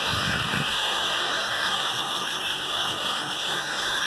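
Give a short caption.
Air rushing steadily out from under a water well's cap as a loud hiss. It is a naturally aspirating well expelling air as barometric pressure rises.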